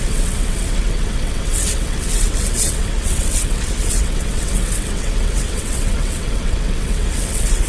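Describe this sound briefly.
Steady low rumble of a GAZ-A68R52 City minibus driving, heard from inside the cabin, with scattered brief rattles.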